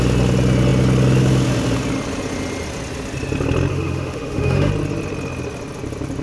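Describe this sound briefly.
An engine running, its pitch dipping and rising again several times as if revving down and up, with a steady high whine above it.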